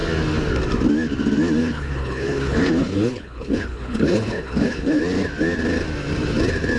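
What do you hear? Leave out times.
Dirt bike engine ridden hard along a trail, its pitch rising and falling over and over as the throttle is opened and shut through the gears, with a few brief drops where the throttle is chopped.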